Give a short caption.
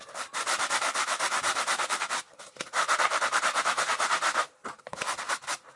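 Stiff scrub brush scrubbing a soapy knit fabric sneaker, bristles rasping in rapid back-and-forth strokes.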